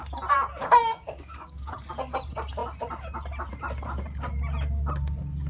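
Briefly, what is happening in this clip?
Chickens clucking while feeding, over a fast patter of beaks pecking at coconut flesh and grain in a plastic tray.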